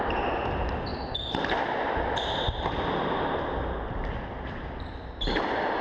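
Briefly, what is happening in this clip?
Squash ball smacking off racquets and the court walls a few times, with short high squeaks of court shoes on the wooden floor, over a steady rushing background noise.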